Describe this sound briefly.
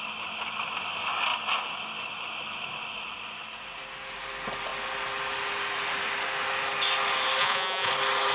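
Model railway train running on the layout.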